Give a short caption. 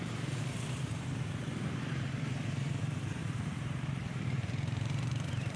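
Steady low hum of motorcycle and truck engines running slowly in queued traffic.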